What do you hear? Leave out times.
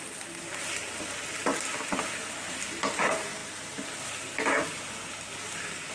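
Wooden spatula stirring and tossing fried potato strips in a thickening chilli sauce in a nonstick pan, over a steady sizzle.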